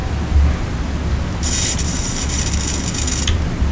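Soldering iron on a fluxed solder joint of a small battery's BMS board: a soft crackling hiss of flux and solder for about two seconds, starting about one and a half seconds in and stopping abruptly, over a steady low hum.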